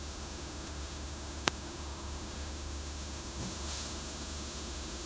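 Raw beef burger patties sizzling on the hot wire grate of a charcoal grill as they are laid over the coals, with one sharp click about one and a half seconds in.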